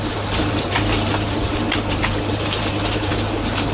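Raw potato slices laid by hand into a metal baking tin, making a few soft clicks, over a steady low hum. A dove coos faintly in the background.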